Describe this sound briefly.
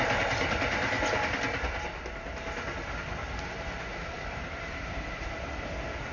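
Running noise inside a passenger train carriage.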